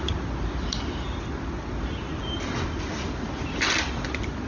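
Low steady background hum with a single sharp click a little over half a second in and a brief scuff or rustle about three and a half seconds in.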